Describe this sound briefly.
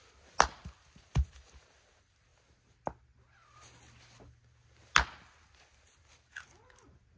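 Hatchet splitting firewood on a stump chopping block: about six sharp chops spread out.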